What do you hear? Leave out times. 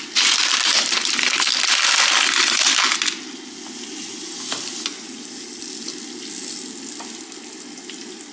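Plastic wrapper of an instant ramyun packet and its seasoning sachets crinkling and tearing as they are handled and opened, in loud stretches with short pauses.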